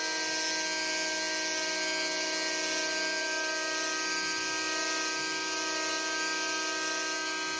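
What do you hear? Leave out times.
Amplified, prepared hurdy-gurdy playing a steady buzzing drone of many held tones over a strong hiss, unchanging in level.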